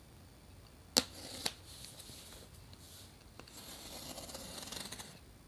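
Two sharp clicks, then a box cutter scraping and slicing through packing tape on a cardboard box, a scratchy sound lasting about a second.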